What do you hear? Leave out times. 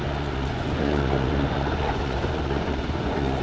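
Military helicopter's rotor and turbine engines running.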